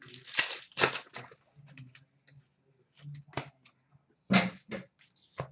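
Trading cards being handled and sorted by hand: a quick run of papery swishes as cards slide against each other early on, scattered light ticks as they are shuffled through, and another brisk swish about four and a half seconds in as cards are laid down on the glass counter.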